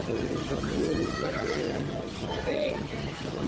Mercado Lanza - antiguo mercado lanza
registrado por: Bernarda Villagomez
La Paz, Bolivia